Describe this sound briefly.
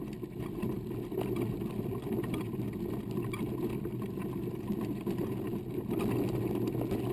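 Wheels rolling over a dirt and gravel trail: a steady low rumble with small rattles and ticks from stones and the chassis.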